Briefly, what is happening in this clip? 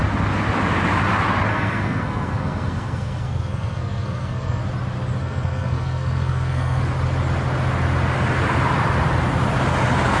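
Road traffic passing.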